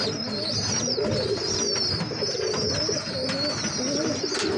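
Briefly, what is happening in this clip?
Domestic pigeons cooing over one another without a break, with wing flaps and scuffling in the nest boxes. A steady high chirring runs underneath.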